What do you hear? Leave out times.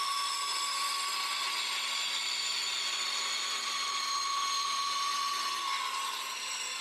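Older Atlas bandsaw cutting welded aluminium tube: a high, slightly falling whine and hiss of the blade in the metal over a steady motor hum.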